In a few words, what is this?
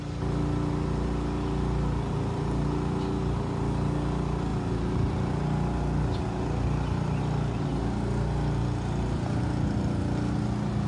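engine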